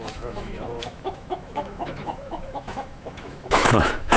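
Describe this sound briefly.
Chickens clucking quietly and irregularly, unsettled after being jolted off their roosts in a moved chicken tractor.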